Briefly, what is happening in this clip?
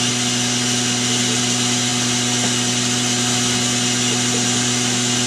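BR Standard Class 4MT 2-6-0 steam locomotive standing with steam hissing steadily.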